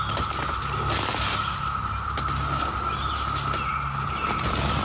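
Paracord being handled and pulled around saplings while tying a trucker's hitch, with soft rustling of cord, stems and fern fronds. There is one louder rustle about a second in, and a steady high-pitched tone in the background throughout.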